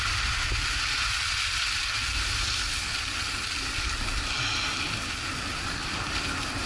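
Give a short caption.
Skis running and turning on groomed snow, a steady scraping hiss of the edges on the packed surface, with wind buffeting the microphone as a low rumble underneath.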